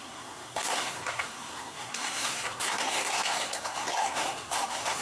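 Scissors cutting into a heavily taped mailer package: a run of irregular snips, crackles and crinkling of tape and wrapping that starts about a second in.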